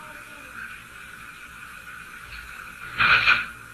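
Mostly quiet room tone, with one short hissy sound a little past three seconds in.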